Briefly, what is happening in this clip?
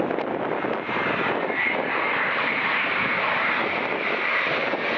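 Airbus A350-900 airliner's Rolls-Royce Trent XWB jet engines on landing approach, passing low overhead.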